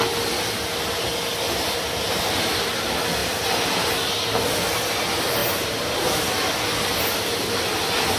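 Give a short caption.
Numatic Hetty cylinder vacuum cleaner running with a steady whine, its floor nozzle pushed back and forth over carpet.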